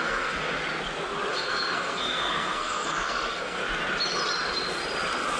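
Wild songbirds singing: a scatter of short, high chirps and whistles, some sliding in pitch, over a steady outdoor background hiss.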